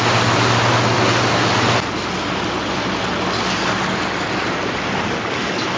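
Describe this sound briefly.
Passenger ferry under way: a steady low engine hum beneath wind on the microphone and water rushing past the hull.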